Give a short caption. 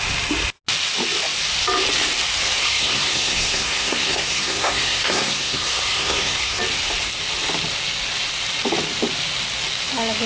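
Chayote, onion and tomato sizzling in hot oil in a wok, with a spatula scraping and tapping as they are stirred.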